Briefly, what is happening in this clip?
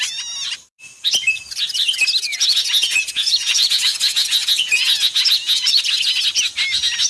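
Dense chorus of many small songbirds, bulbuls and flycatchers, chirping and twittering over one another without pause.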